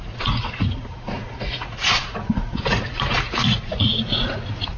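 Light, irregular metallic clicks and knocks of parts being fitted by hand at a manual transmission's snout and clutch release fork, as the greased throwout bearing is worked into place.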